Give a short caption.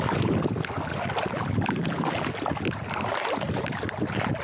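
Wind buffeting the microphone in gusts, with water sloshing and splashing.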